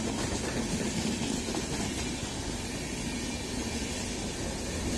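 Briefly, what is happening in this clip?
Indian Railways passenger coaches passing at speed, close by: a loud, steady noise of steel wheels running on the rails that continues unbroken as coach after coach goes by.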